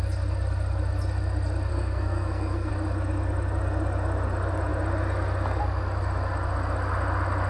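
A steady low rumble that holds even throughout, with no distinct events.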